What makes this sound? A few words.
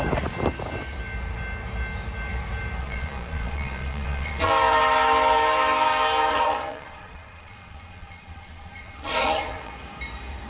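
train horn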